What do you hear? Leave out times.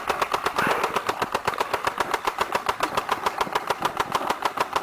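Automatic gunfire.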